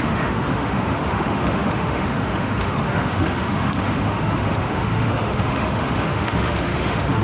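Steady rain and running water: an even rushing noise with scattered faint ticks of drops.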